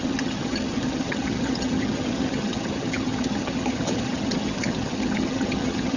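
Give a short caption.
Kitten eating small bits of meat off a plate: faint, quick, irregular chewing and licking clicks.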